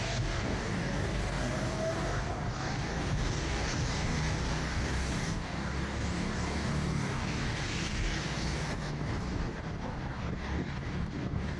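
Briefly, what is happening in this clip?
Indoor go-kart engine running hard, heard from on board the kart, its pitch climbing several times as it accelerates out of the corners over a steady low rumble.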